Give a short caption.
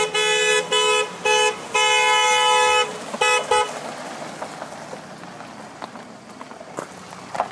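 Mercedes-Benz R 320 CDI's horn honking.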